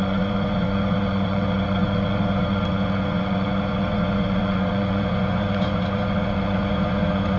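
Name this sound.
boat engine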